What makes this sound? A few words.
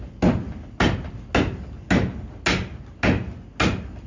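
hammer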